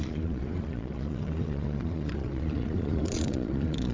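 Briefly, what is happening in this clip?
Steady wind noise on the microphone.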